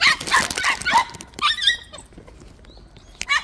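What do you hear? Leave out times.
White puppies barking and yipping in several bursts of quick, high yaps.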